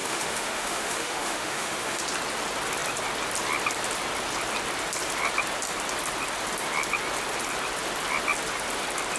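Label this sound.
nature sounds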